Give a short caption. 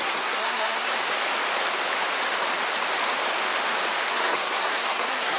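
A rocky mountain stream rushing over boulders in small cascades: a steady, unbroken rush of water.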